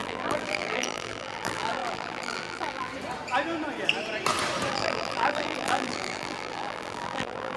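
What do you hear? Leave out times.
Badminton rally.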